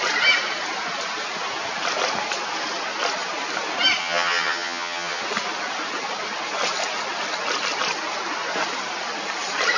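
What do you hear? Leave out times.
Great slaty woodpeckers calling in short, repeated cackling series, a few times.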